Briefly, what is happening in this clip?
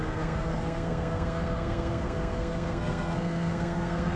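Rotax 125cc two-stroke kart engine heard onboard under full throttle.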